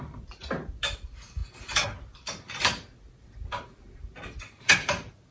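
Scattered light clicks and knocks of a magnetic embroidery hoop being handled and fitted onto the hoop holder of a Brother PR670E six-needle embroidery machine, with the hoodie being moved around it. Two sharper clicks come close together near the end.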